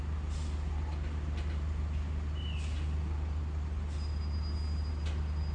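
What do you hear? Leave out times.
Diesel coach bus running in low gear as it drives slowly up a ferry's steel loading ramp, a steady low engine rumble throughout, with a few short hisses of air brakes along the way.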